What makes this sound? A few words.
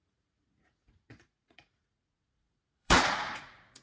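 pistol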